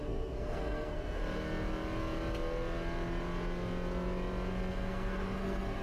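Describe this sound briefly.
Porsche 944 race car's inline-four engine at racing speed, heard from inside the cabin: the note climbs under acceleration and falls back sharply several times as the car is driven around the track.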